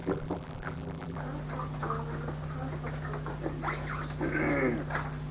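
Steady low electrical hum under scattered clinks of cutlery and tableware at a meal, with snatches of voices and a brief falling voice-like cry about four seconds in.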